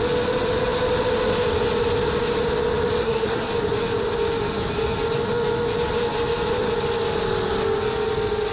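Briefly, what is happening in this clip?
The brushless motors and 5x4 props of a ZMR250 FPV racing quadcopter whining steadily in flight, picked up loud and close by the onboard camera, over a steady hiss. The pitch shifts a little up and down with the throttle.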